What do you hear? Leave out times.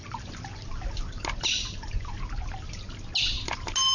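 Brazilian tanager calling.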